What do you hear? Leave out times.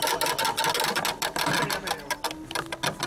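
A wire whisk beating takoyaki batter in a plastic measuring jug.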